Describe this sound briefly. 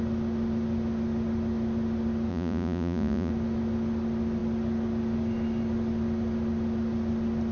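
Steady background hum: a constant low tone with a fainter, higher one over an even hiss.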